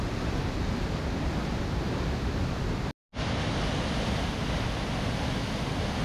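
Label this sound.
waterfall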